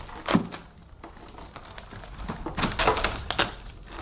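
Handling noise as a drone's remote controller is unwrapped from its plastic bag: a sharp tap about half a second in, then a cluster of plastic crinkling and clicks.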